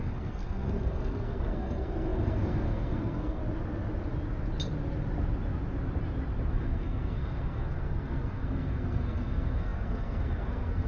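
Outdoor city background noise, with the hum of a passing motor vehicle's engine and a single sharp click about four and a half seconds in.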